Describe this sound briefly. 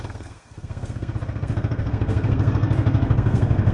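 Small fishing boat's engine running steadily with a fast, even exhaust beat.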